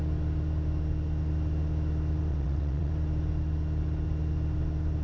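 Piper Warrior's four-cylinder Lycoming engine and propeller droning steadily in cruise, heard inside the cockpit.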